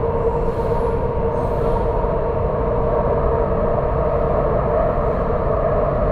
Taipei, Taiwan - Orange Line (Taipei Metro)
from Guting Station to Songjiang Nanjing station, Binaural recordings, Zoom H4n+ Soundman OKM II